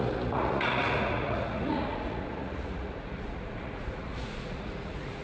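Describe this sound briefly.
Indistinct voices talking in a large room.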